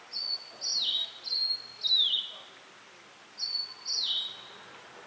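Steere's liocichla singing: three clear whistled phrases, each a short level high note followed by a longer note that slides downward, the loudest near the middle.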